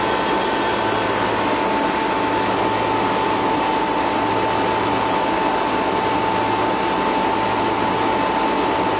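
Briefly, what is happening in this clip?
Bristol two-speed hermetic refrigeration compressor on a milk-tank cooling unit, running just after start-up.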